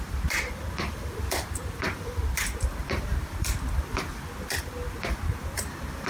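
Hands clapping in a steady rhythm, about two sharp claps a second, as part of a seated knee-and-clap exercise.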